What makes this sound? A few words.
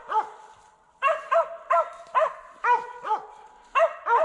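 dog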